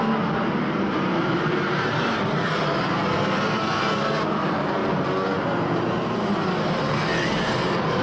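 Engines of a pack of banger racing cars running hard together, several pitches rising and falling at once over tyre noise. The mix changes abruptly a little past four and five seconds in.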